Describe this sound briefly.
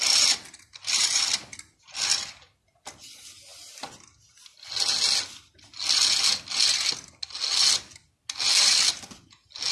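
Plastic LEGO Technic parts being handled and fitted together.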